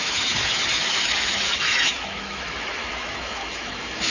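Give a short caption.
Air hissing from an automatic screen printing machine's pneumatic system.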